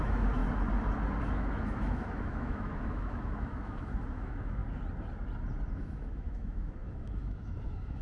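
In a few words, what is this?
vehicle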